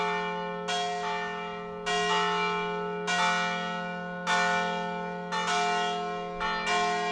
rue de Gascogne, Monferran-Savès, France - Lockdown 1 km - noon - angelus rings (church)
Recorded during first lockdown, near church
Zoom H6 capsule xy
Nice weather